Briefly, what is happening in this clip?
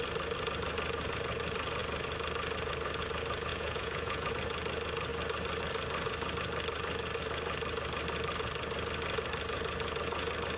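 Light aircraft's propeller engine running steadily at low taxi power, heard from inside the cockpit as a loud continuous drone.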